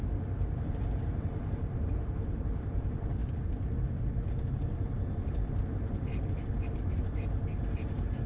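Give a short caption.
Steady rumble of a car being driven, with road noise and a constant engine hum.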